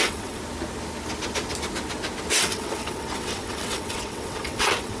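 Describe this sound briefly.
Japanese Akita puppy sniffing while searching for a target scent: four short, sharp puffs of breath through the nose.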